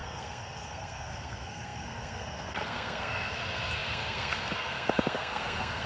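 Steady rumble and hiss of distant jet aircraft engines across the airfield, a little louder after a cut about two and a half seconds in, with a few faint clicks near the end.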